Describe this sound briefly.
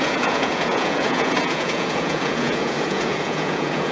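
Märklin gauge 1 HR Pacific model locomotive and its coaches running on metal toy-train track: a steady metallic rattle of wheels and running gear on the rails.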